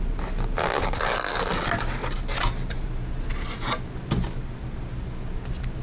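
Styrofoam takeout clamshell being unlatched and opened, the foam scraping for about a second, then a sharp snap and a few lighter scrapes.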